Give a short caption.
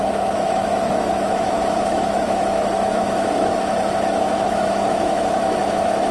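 Metal lathe starting up and running steadily with a smooth hum while the cutting tool turns down a silver metal bar.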